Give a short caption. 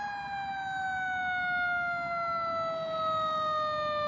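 Responding fire apparatus sirens.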